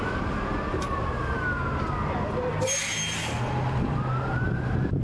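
An emergency vehicle's siren wailing, its pitch slowly rising and falling, over steady street traffic rumble. A short hiss sounds about two and a half seconds in, and the siren cuts off shortly before the end.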